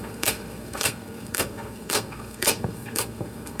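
A stack of plastic-sleeved trading cards being flipped through one at a time, a sharp click each time a card is slid off the stack, seven in all at about two a second.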